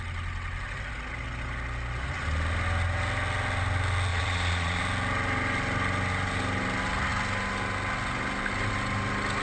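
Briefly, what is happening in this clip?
1981 Cigarette 27 Squadron's 540 cubic-inch big-block V8 running.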